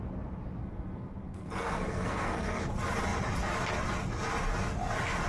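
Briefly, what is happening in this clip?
Matchsticks igniting.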